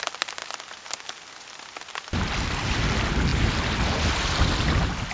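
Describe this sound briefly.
Raindrops ticking and pattering in the forest.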